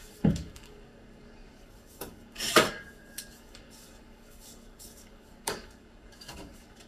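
Curved thin sheet-steel panel knocking and scraping against the steel dashboard and cab as it is offered up for a trial fit: a few separate metallic clanks, the loudest about two and a half seconds in, ringing briefly.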